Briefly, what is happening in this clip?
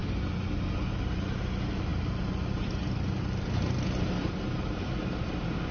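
A large wok of hot oil deep-frying stuffed tofu, bubbling and sizzling steadily, over a steady low rumble like street traffic.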